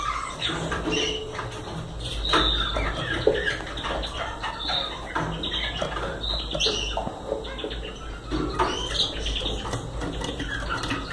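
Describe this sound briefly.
Small caged finches calling in short, repeated chirps.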